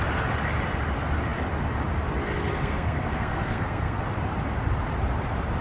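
Steady low rumble and hiss of distant road traffic, with no clear birdsong.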